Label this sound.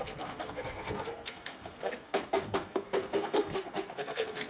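dental rasp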